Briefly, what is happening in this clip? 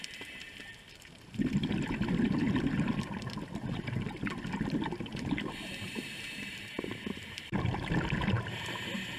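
A scuba diver breathing through a regulator underwater: a hissing inhale alternating with a longer, louder rush of exhaled bubbles, several breaths in a row.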